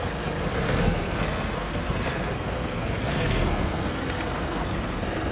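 A fast river rushing over rocks in a steady wash of noise, with a Mahindra Scorpio SUV's engine running under it as it drives through the current.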